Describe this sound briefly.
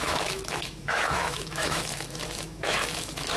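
A hand squeezing and kneading a wet batter of ground red lentils, chopped onion and egg in a bowl.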